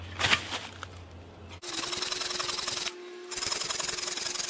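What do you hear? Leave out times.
A hand-held folding saw cutting a notch into a sapling pole. It starts with short, light, irregular strokes and a few clicks.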